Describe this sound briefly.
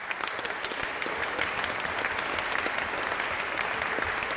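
Concert-hall audience applauding.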